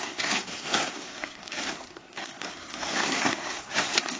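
Fresh leafy branches and dry leaves rustling and crunching as they are pressed and shifted by hand, an irregular run of short crackles.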